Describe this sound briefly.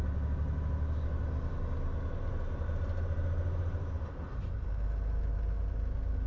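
Semi truck engine and road noise heard from inside the cab, a steady low drone.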